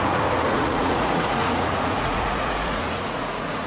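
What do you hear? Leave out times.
Road traffic beside the street.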